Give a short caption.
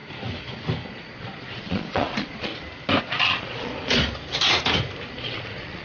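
Kitchen clatter.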